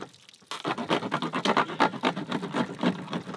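Serrated knife sawing through a plastic five-gallon water jug in quick rasping strokes, with a short pause about half a second in, to cut free a harpoon lodged in it.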